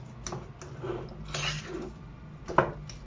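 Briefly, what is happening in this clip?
A fork scraping and clinking against a small ceramic bowl as mashed avocado, cheese and mayonnaise are stirred together.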